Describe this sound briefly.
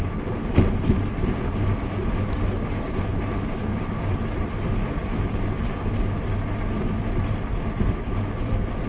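Steady road and wind noise from a camera mounted on a bicycle riding along a paved road: a constant rumble with hiss, and a few faint ticks.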